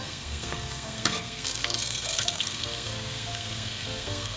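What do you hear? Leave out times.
Breaded rolls deep-frying in a pan of hot oil: a steady sizzle, with a few sharp clicks along the way.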